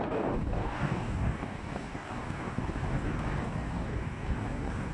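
Wind buffeting the microphone of a phone held out from a moving motorcycle, a loud rough rumble over the running of the bike's engine, strongest in the first second.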